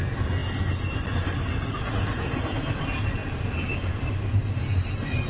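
Double-stack intermodal train of container well cars rolling past at close range: a steady rumble of steel wheels on rail.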